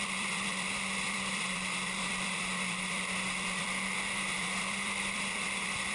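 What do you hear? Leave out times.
Jet ski engine and jet drive running steadily at speed while towing a surfer, with its wake churning behind. A continuous hum whose pitch steps up or down slightly a few times as the throttle shifts.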